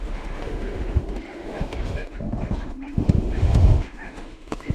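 A man grunting and breathing hard with effort as he climbs a coconut palm barefoot; the heaviest grunts come about three seconds in. Short high bird chirps sound throughout.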